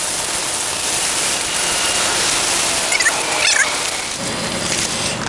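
Garden hose spraying water onto a metal cabin air filter and the concrete beneath it: a steady splashing hiss that stops about four seconds in.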